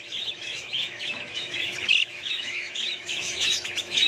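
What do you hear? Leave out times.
A flock of caged budgerigars chattering and warbling, a dense, unbroken mix of chirps and squawks.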